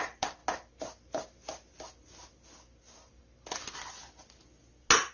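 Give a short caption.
Metal spoon stirring butter-soaked breadcrumbs in a stainless steel bowl.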